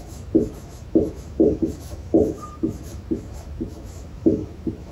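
Marker pen writing on a whiteboard: a series of short, faint strokes, about two a second.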